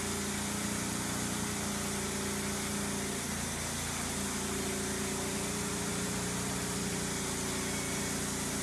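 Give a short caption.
Norwood portable bandsaw mill's gas engine running under load as the band blade saws through a black walnut log, a steady mechanical drone.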